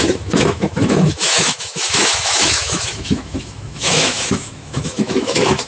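Packaging being handled: cardboard and packing paper rustling and scraping in a run of short, irregular noises.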